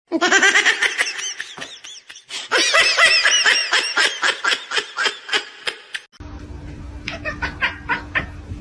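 A person laughing hard, a rapid high-pitched ha-ha-ha running for about six seconds. After a sudden cut there is a quieter stretch with a steady low hum and fainter short repeated sounds.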